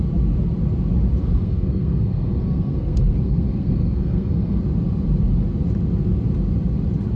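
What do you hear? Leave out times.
Steady low cabin rumble of an Airbus A320-271N taxiing on the ground, its Pratt & Whitney PW1100G geared turbofans at taxi idle.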